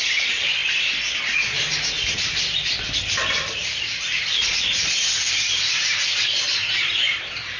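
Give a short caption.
A flock of budgerigars chattering continuously: a dense mass of high, scratchy chirps and warbles from many birds at once.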